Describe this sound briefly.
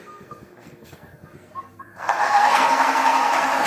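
Rubber-powered model helicopter's rotors whirring as the wound rubber motor unwinds.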